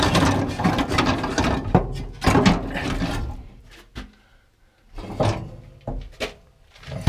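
Scraping, rustling and knocking from hands working loose exhaust parts under a car, in two spells with a short lull in the middle.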